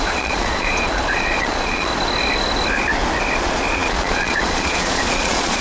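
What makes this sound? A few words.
cricket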